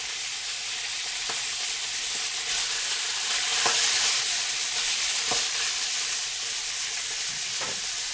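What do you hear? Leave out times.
Food stir-frying in a hot pan: a dense, steady sizzle with scattered clicks and scrapes as it is stirred.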